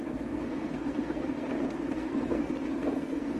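A drip coffee maker brewing, with a steady, even noise throughout.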